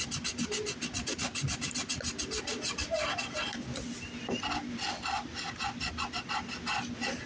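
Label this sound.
pencil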